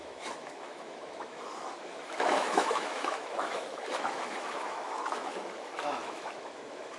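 A person plunges into a river pool with a loud splash about two seconds in, then swims, the strokes and kicks splashing irregularly, over a faint trickle of flowing water.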